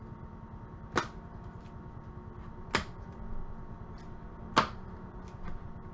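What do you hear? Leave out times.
Rigid plastic card toploaders set down one at a time onto stacks on a wooden table.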